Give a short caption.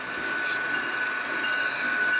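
Model freight train, a pair of CSX model diesel locomotives hauling coal hoppers, running past on the layout track with a steady high whine over the rolling noise of the wheels.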